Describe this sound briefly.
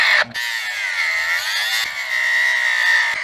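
Rotary tool running a small abrasive cutoff wheel into a stainless steel washer. It gives a high whine whose pitch wavers and dips as the wheel bites into the metal.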